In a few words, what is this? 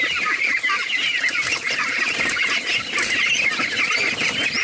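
ducklings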